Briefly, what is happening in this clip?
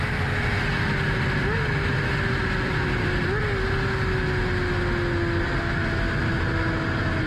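2012 Kawasaki ZX-6R's inline-four engine through an M4 Tech 1 exhaust, running steadily at cruising speed. Its pitch slowly rises and falls with the throttle.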